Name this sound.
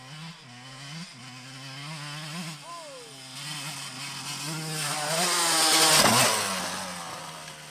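dirt bike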